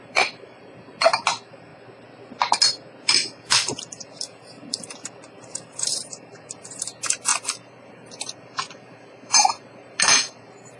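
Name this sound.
clicks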